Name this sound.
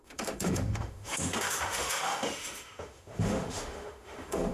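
banging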